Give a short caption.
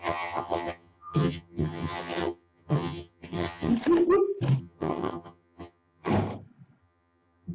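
Trading cards and card packs being handled and set down on a tabletop: a run of short knocks and thunks with rustling between them.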